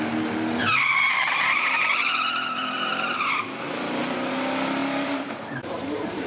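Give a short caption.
Buick 455 cubic-inch V8s revving hard during drag-strip burnouts, the pitch climbing as the revs rise.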